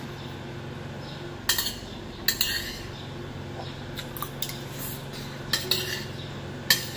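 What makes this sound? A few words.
cutlery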